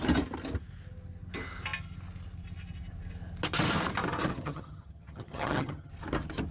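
Scrap metal being handled: a string of clanks, clinks and rattles, with a longer clatter about three and a half seconds in, over a steady low hum.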